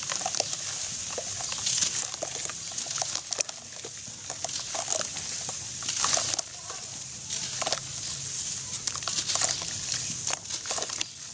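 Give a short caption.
Wet slabs of charcoal ash crushed and crumbled by hand in a bucket of water: sloshing and squishing, with a constant fine crackle and irregular crunches.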